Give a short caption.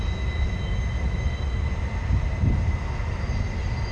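Norfolk Southern freight train rolling past with a heavy low rumble of wheels and cars, overlaid by several long, high-pitched wheel squeals that come and go: flanges grinding against the rails on a tight curve.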